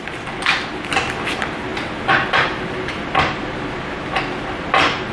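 A tarot deck being shuffled by hand: a few sharp card snaps and taps, spaced irregularly.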